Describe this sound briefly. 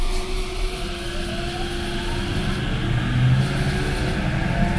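Tokyo Metro 08 series electric train's Mitsubishi IGBT VVVF inverter and traction motors whining as the train pulls away and accelerates, with several tones rising steadily in pitch over a low rumble of wheels on rail. Heard from inside the passenger car.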